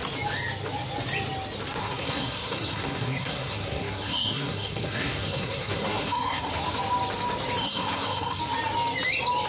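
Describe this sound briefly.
A crowd of caged zebra doves with wings flapping and fluttering, amid many short bird chirps and calls and a low steady hum underneath.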